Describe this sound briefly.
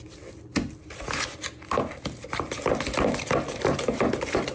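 Wooden spoon beating margarine and sugar in a mixing bowl, creaming them: rapid, repeated knocks and scrapes of the spoon against the bowl.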